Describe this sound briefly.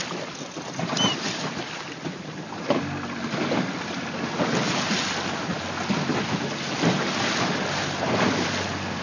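Wind buffeting the microphone in frequent gusts and water splashing past the hull, over the steady hum of the inflatable chase boat's outboard motor.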